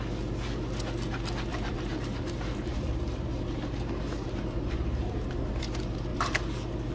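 Hands scrubbing and kneading thick shampoo lather through hair, a wet squishing and crackling of foam, as a relaxer is shampooed out. A steady low hum runs underneath, and there is one sharper crackle about six seconds in.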